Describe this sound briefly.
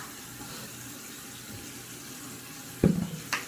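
Bathroom sink tap running steadily into the basin. A handful of sharp knocks sound over it.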